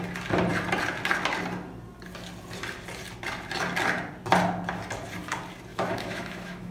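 Fork scraping and clinking against a mixing bowl in irregular strokes, stirring flour into a wet cookie batter.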